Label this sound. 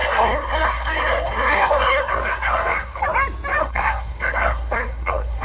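dog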